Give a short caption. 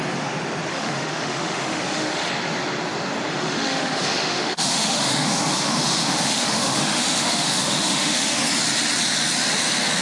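Pilatus PC-21 trainer's PT6A turboprop engine and propeller running steadily at taxi power.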